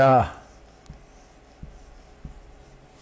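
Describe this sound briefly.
Marker pen writing on a whiteboard: faint rubbing strokes during a pause in a man's speech.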